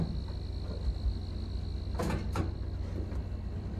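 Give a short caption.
Door of a Samsung front-loading laundry machine being opened and handled, a few short knocks and rustles as someone reaches into the drum, over a steady high cricket chirring.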